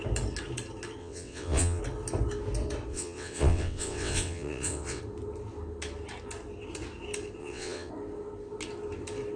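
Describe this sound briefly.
Teaspoon stirring tea in a ceramic cup, clinking against the sides in rapid repeated taps, over a steady low hum.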